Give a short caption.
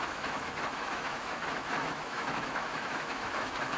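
Steady rain pattering on a car's windshield and roof, heard from inside the car, with many small individual drop ticks.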